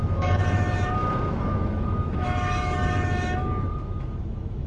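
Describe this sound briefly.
Mining haul truck's diesel engine running with a loud steady drone while it backs into loading position beside an electric rope shovel, its reversing alarm beeping.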